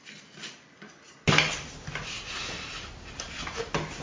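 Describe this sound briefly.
Thin notched wooden strips clicking and knocking against each other and the wooden workbench as they are laid out and slotted together at their notches into a kumiko lattice. The taps come irregularly, in clusters, with a couple of quieter pauses.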